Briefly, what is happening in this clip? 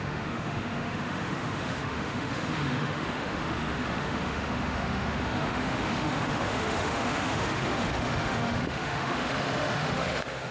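Steady rumble and rushing of a gravel carrier's engine and propeller wash as the ship manoeuvres onto the quay.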